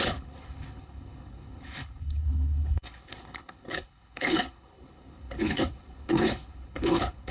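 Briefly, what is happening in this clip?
Paint being worked onto a textured canvas.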